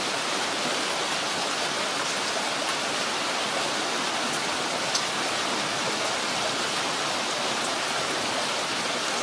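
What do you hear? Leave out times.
Medium rain falling steadily in an alley, an even hiss with a couple of louder single drops standing out.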